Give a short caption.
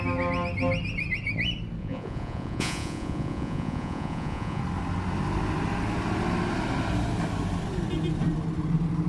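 City buses driving past one after another, their diesel engines running steadily.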